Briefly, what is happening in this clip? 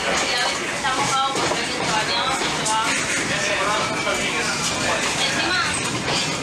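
Train rolling along metre-gauge track with a steady rumble, with indistinct voices talking over it.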